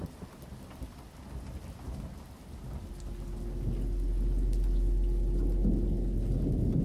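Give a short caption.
Thunderstorm.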